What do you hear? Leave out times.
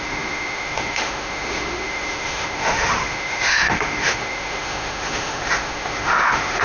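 Light wooden scrapes, scuffs and taps as a wooden model boat hull is handled and turned on a cutting mat.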